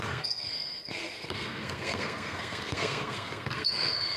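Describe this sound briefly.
Basketball dribbled on a hardwood gym floor, a run of sharp bounces.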